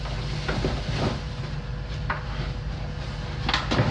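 Scattered soft knocks and taps from a bag of flour and containers being handled on a kitchen counter, with two sharper knocks close together near the end, over a faint steady hum.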